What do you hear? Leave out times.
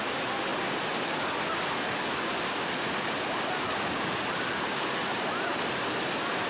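Whitewater rapid, a loud steady rush of churning water from the hole holding the raft.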